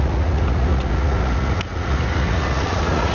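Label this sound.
car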